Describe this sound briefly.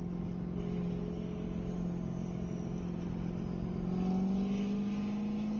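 A car engine heard from inside a car's cabin, accelerating hard: its note holds steady.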